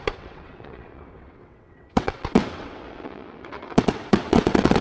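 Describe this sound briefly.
Aerial fireworks display.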